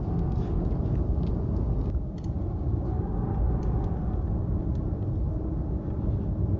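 Kindling fire just catching in a wood stove's open firebox, with a few sharp crackles over a steady low rumble.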